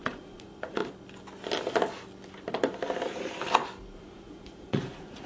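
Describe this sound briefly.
Handling a clear plastic snake-shipping container: plastic clicks and knocks, a rasping peel as the red sealing tape is stripped from the lid's rim.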